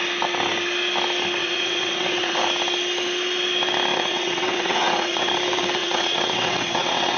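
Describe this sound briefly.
Electric hand mixer whipping cream.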